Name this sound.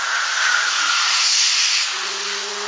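air hose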